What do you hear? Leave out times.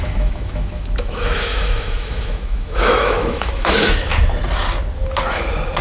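Room sound of people moving in a small room.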